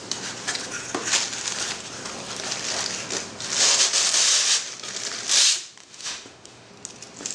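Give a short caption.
A cardboard shipping box being torn open by hand, and honeycomb kraft-paper packing pulled out and crinkled: irregular rustles, crackles and small knocks.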